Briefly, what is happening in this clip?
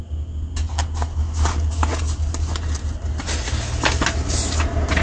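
Paper pages of a booklet rustling and crackling as they are handled and a fold-out page is opened out.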